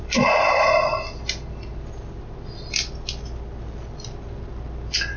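Needle-nose pliers working a greasy brass padlock cylinder: about five sharp metallic clicks as the jaws grip and slip on the metal, with a louder rasping sound lasting about a second near the start.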